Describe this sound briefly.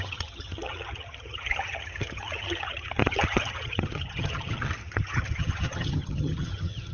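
Shallow muddy water sloshing and splashing irregularly around a person wading through it.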